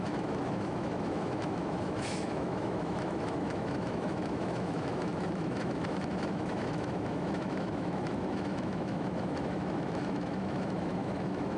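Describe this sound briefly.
Inside the cabin of an Airbus A330-300 taking off: its Rolls-Royce Trent 700 engines at takeoff thrust give a steady rushing noise through liftoff and the initial climb.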